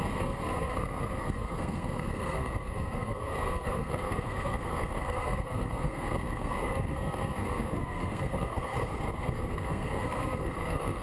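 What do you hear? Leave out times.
Steady roar of wind buffeting the microphone of a handlebar-mounted action camera on a road bike moving at speed.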